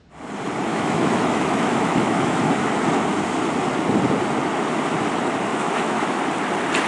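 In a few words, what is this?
ocean waves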